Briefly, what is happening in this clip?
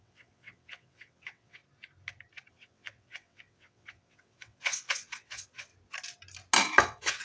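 Hard plastic toy train parts clicking, tapping and clattering as they are handled and fitted back together.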